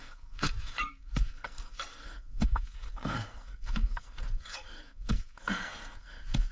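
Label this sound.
digging tool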